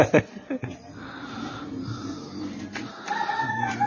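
A few sharp, loud clicks or knocks in the first half second. A rooster then crows about three seconds in, one drawn-out call that holds and falls away at the end.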